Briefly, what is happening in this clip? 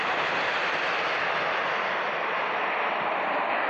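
Renfe Avlo Series 112 high-speed train going past at speed.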